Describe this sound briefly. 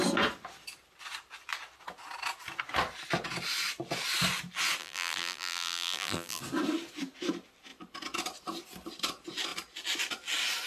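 Large tailor's shears cutting through sheets of pattern paper along a curved line, with snips, crinkling and the paper rubbing and sliding on the table. The cutting comes in irregular spells with short pauses.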